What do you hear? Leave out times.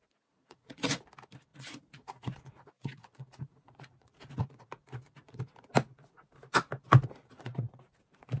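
Irregular plastic clicks, scrapes and knocks as the red protective case frame of a LAUNCH X431 scan tablet is pried loose with a plastic pry tool and worked off by hand.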